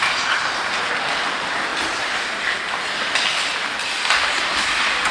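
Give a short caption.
Ice hockey play: skate blades scraping and carving the ice in a steady hiss, with scattered sharp clacks and knocks of sticks and puck.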